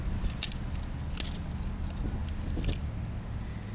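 Road traffic on a busy multi-lane street: a steady low rumble of passing cars, with a few short sharp clicks, one at about half a second and another near a second and a half.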